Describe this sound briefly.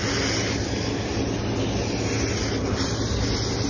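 Hose spray nozzle hissing as a jet of water is driven through the fins of a dirty condenser coil, over a steady low rumble.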